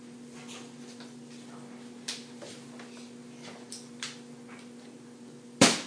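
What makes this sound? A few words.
water bottle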